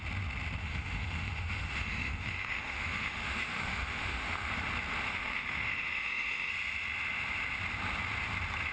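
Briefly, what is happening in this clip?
Loud, steady wind noise buffeting a skydiver's camera microphone in freefall, with no change in level through the fall.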